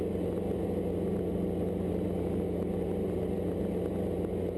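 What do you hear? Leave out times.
A Hughes 269 light helicopter in flight: its piston engine and rotor run steadily, holding the same pitch and level.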